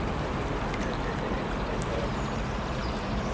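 A small brook babbling steadily, with a few faint, high bird chirps late on.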